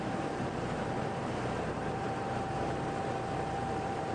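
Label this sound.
vacuum truck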